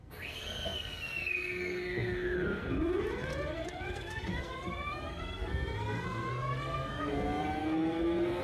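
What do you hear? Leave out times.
Kintetsu 7000 series train's Mitsubishi GTO-VVVF inverter and traction motors as the train pulls away.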